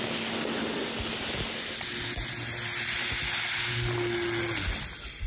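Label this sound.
skis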